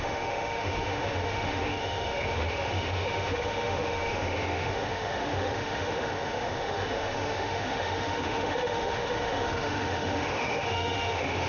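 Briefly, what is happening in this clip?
Creality CR-10 3D printer printing: its stepper motors whine in shifting tones that come and go as the print head and bed move, over a steady hum.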